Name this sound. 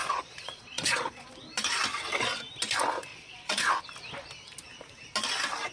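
spatula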